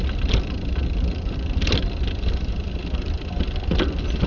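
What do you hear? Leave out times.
Bicycle tyres rolling over a gravel and dirt path, heard through the rear-mounted Cycliq bike camera, with wind noise on its microphone and scattered clicks of grit and rattles.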